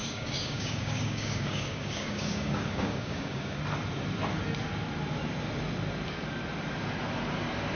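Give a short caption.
Steady background of indistinct voices over a low rumble of traffic.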